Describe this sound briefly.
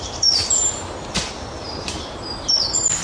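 Birds singing in woodland.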